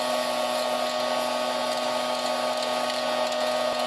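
Aerosol spray-paint can hissing steadily as paint is sprayed, over a steady low hum.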